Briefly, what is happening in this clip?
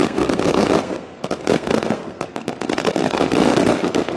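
Maltese daylight fireworks.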